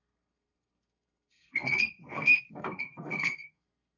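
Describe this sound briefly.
A dog barking off camera in three short runs of five or six quick barks each.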